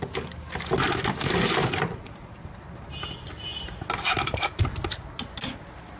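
Clicking and rattling of rubber antennas being handled and screwed onto the threaded metal connectors of a signal jammer. The clicks come in two bursts, about a second in and again about four seconds in.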